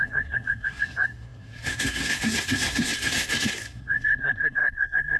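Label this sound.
whistle and feed can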